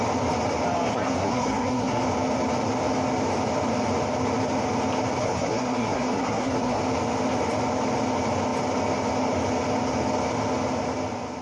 Recordist: Saso Puckovski
Description: Outdoor ventilation spot, near a ping pong table, behind the building. Industrial sound and ping pong game in the background. Recorded with ZOOM H2N Handy Recorder.
Nida, Lithuania, August 2016